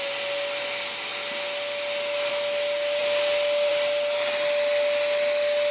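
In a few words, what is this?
air pump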